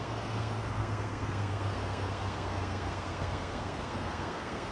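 Steady rush of water pouring over a river spillway, with a low hum underneath that fades out about four seconds in.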